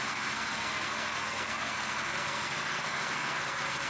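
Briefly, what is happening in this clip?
Honda Shadow Phantom 750's V-twin engine idling steadily.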